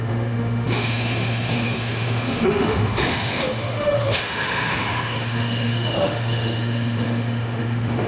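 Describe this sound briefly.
Semi-automatic PET blow-moulding machine for 5-gallon bottles running a cycle over a steady low hum.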